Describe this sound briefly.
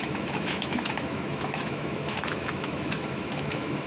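Small fish being mixed by hand with spice powders in a stainless steel bowl: irregular sharp clicks and taps against the bowl, with wet squishing, over steady background noise.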